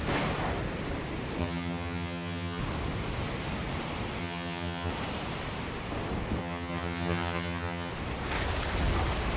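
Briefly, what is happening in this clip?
Thunderstorm: thunder cracks and rolls several times over a steady rushing noise, with deep rumbles swelling after the cracks.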